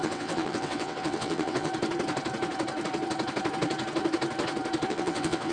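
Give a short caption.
E900 computerized embroidery machine stitching.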